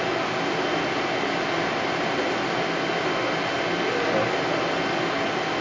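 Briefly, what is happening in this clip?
Fryer MC-60 vertical machining center running with its spindle turning at 500 RPM: a steady whir with a few faint steady tones.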